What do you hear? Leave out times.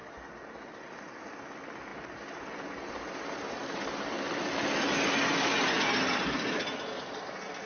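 A Ford Model T bus running on the road: its engine and road noise grow louder as it approaches and peak as it passes.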